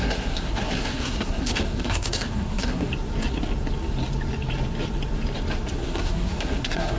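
People chewing food inside a car, with scattered small crackles and clicks of food being handled, over a low steady hum.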